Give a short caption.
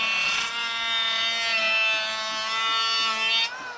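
Ossel MS1900 450-watt electric hand planer switched on and off several times, its motor whine rising as it spins up and falling as it winds down.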